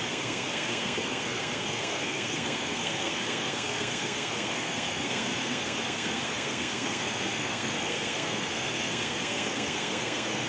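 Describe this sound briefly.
Steady rush of stream water flowing over and around boulders.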